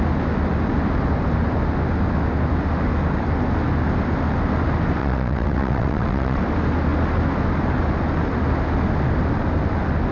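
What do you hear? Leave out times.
Radio-controlled model Cessna's motor and propeller droning steadily in flight, heard from the onboard camera with wind rushing over the plane and microphone.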